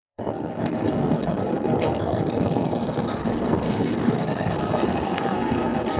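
Steady airliner cabin noise: the engines running and the aircraft rolling along the runway, heard from inside the cabin through the window seat, with a couple of faint clicks.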